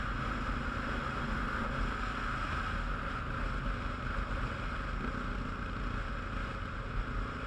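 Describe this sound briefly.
A road vehicle driving steadily, its engine and road noise carrying over a heavy low rumble.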